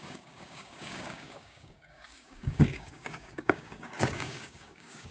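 Rustling and light knocks of items being handled: a fabric tote bag shifted over a cardboard box, then a small cardboard gift box set down on a table, with a few short sharp knocks about halfway through.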